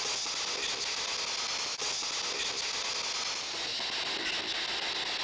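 Spirit box radio sweeping through stations: steady loud static with a few faint clicks as it skips from station to station.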